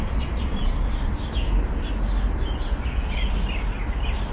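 Small birds chirping in short, repeated calls over a steady low rumble of outdoor background noise.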